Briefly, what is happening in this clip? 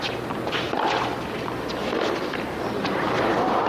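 Tennis rally.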